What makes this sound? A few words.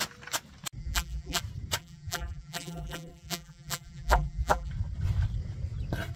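knocking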